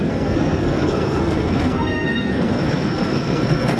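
Chance Rides Hyper GT-X roller coaster train running on its steel track: a loud, steady rumble, with a short high tone about two seconds in.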